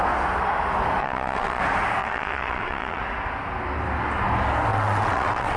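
Steady traffic noise from a busy multi-lane road below: the tyres and engines of passing cars make a continuous rush that swells and eases as vehicles go by, with a deeper rumble building about two-thirds of the way through.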